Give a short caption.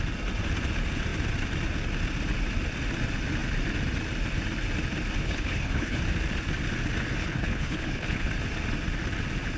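UH-1Y Venom helicopter in flight, heard from its open cabin door: steady rotor and turbine noise with heavy wind rush.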